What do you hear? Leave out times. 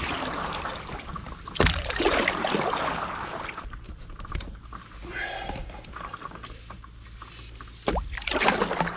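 Stand-up paddleboard paddling.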